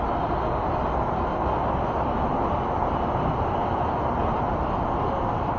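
Steady rushing noise of an e-bike ride: tyres on pavement and air rushing past, with highway traffic alongside. Even and unbroken, with no clear motor whine or knocks.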